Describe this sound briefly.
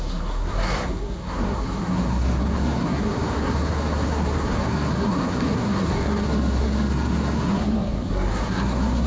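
Diesel engine of a school bus idling with a steady low hum.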